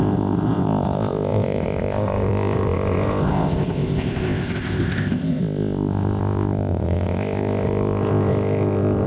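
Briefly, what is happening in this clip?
Several racing pit bikes' small engines, revving hard with the pitch climbing and dropping again and again through gear changes and corners, their notes overlapping as the bikes pass.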